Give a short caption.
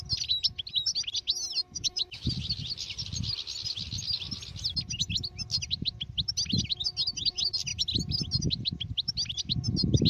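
European goldfinch singing: a long, rapid run of liquid twittering notes, with an irregular low rumbling noise underneath.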